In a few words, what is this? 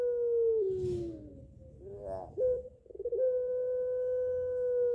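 dove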